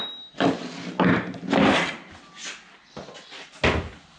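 About five sharp, unevenly spaced knocks and thuds of hand tools and metal on a plywood board. The first has a brief high metallic ring.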